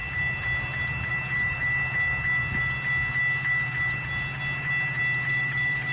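Railroad grade-crossing warning bell ringing steadily in a fast, even rhythm.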